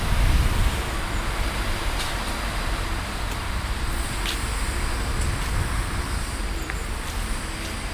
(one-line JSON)
{"title": "Cuenca, Cuenca, España - #SoundwalkingCuenca 2015-11-27 Soundwalk crossing the Júcar River, Cuenca, Spain", "date": "2015-11-27 09:35:00", "description": "A soundwalk through a park, crossing the Júcar river in Cuenca, Spain.\nLuhd binaural microphones -> Sony PCM-D100", "latitude": "40.07", "longitude": "-2.14", "altitude": "929", "timezone": "Europe/Madrid"}